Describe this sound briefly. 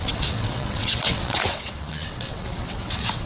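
Skateboard rolling on smooth concrete flatground with a steady low rumble from the wheels. Sharp wooden clacks of flatground tricks cut through it.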